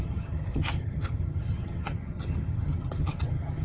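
A dog pawing and scratching at dry, gravelly dirt while hunting a beetle: irregular light scratches and ticks of claws on soil and small stones.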